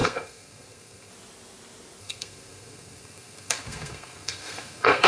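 Handling noises of over-ear headphones and their cable: a short rustle at the start, a few faint clicks about three and a half seconds in, then two louder rustling knocks close together near the end.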